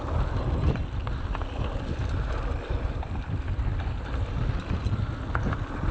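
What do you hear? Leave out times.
Wind buffeting the microphone of a camera riding on a mountain bike, with the tyres rolling over a dirt trail and the bike clattering over bumps.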